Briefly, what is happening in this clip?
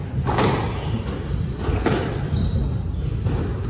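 Squash rally.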